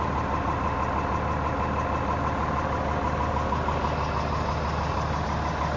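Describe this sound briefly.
Diesel engine of a 1988 Kenworth-badged Volkswagen 13.210 cab-over wrecker truck idling steadily.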